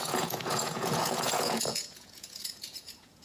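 Chunky metal chain jewelry clinking and jangling as it is handled and lifted out, a dense run of small metallic clicks for about two seconds that then stops.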